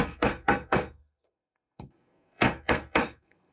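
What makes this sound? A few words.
hammer and motor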